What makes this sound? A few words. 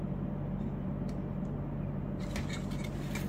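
plastic parts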